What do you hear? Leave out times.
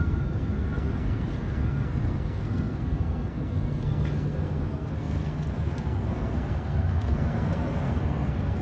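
Wind buffeting a camcorder microphone, a steady low rumble.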